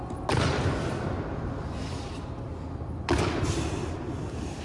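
Honour guard's boots stamping on a hard floor in slow ceremonial march, two loud echoing strikes a little under three seconds apart.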